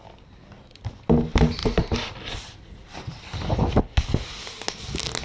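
Hardcover picture book being handled and lowered: rustling pages and light knocks and taps, starting about a second in after near silence.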